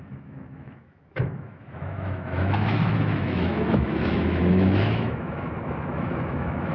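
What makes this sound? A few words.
car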